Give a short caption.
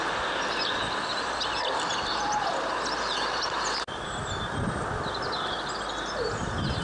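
Small garden birds twittering, many short high chirps, over a steady background hiss.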